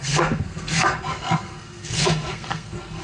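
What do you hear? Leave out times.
Kitchen knife cutting slices off a head of cabbage held in the hand, a short crisp crunch with each stroke.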